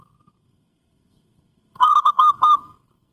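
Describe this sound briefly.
Zebra dove (perkutut) cooing.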